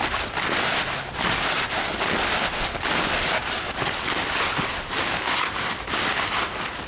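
A tarp's fabric rustling and scrunching as it is bundled and stuffed into its stuff sack, in an irregular run of short rustles.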